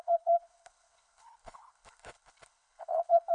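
A hooting animal call sounds twice, about three seconds apart. Each call is a rough note, then two short notes and a fading held tone.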